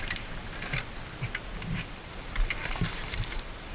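Scattered crunches, clicks and knocks of boots on loose rock and of a fallen Gas Gas dirt bike being handled, with the engine off.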